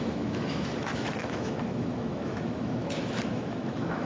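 Steady low room hum in a large meeting chamber, with a few short clicks and rustles of people shifting and handling things: a cluster about a second in and another just after three seconds in.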